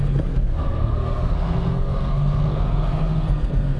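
Volkswagen up!'s 1.0-litre three-cylinder engine heard from inside the cabin, pulling the car along under acceleration, with a short break in the note about half a second in as a gear is changed. The engine sound comes through subdued by the car's good sound insulation.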